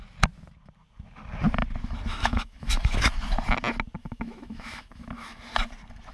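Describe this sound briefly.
Knocks and scraping rubs on a plastic kayak.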